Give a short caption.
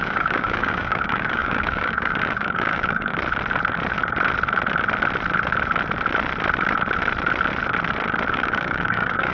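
Riding noise of a Gazelle Paris C7 e-bike on a tarmac cycle path: a steady rushing noise with a constant hum that never changes.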